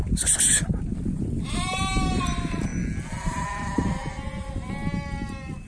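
A flock bleating: several long, overlapping bleats in about three waves, over a low rumble.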